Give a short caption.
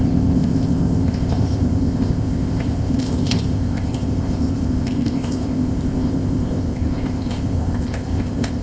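Hot soup ladled from a stainless steel stockpot into a ceramic bowl: liquid sloshing and dripping, with a few light clinks of the metal ladle.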